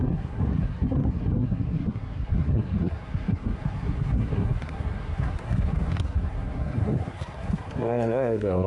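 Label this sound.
wind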